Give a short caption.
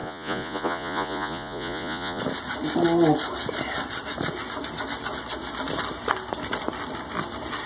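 Hands working shampoo into a wet cat's fur in a bathtub: irregular soft rubbing and squishing, with a few brief vocal sounds in between.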